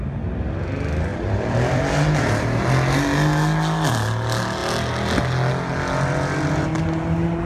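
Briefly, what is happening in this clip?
Two turbocharged cars, a VW Jetta's 1.8-litre turbo four-cylinder and a twin-turbo BMW, accelerating hard in a drag race. Their engines rev up through the gears.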